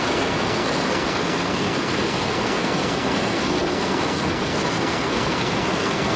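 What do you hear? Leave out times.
A BNSF freight locomotive's multi-note air horn sounds a grade-crossing signal.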